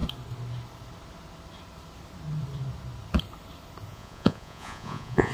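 Four scattered, sharp clicks of a computer mouse against near silence.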